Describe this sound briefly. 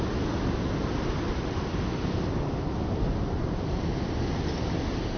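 Heavy ocean surf breaking and washing over rocks, with wind buffeting the microphone.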